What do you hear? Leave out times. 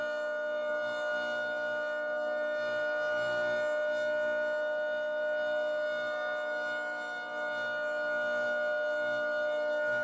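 Federal Signal 3T22 outdoor warning siren winding up.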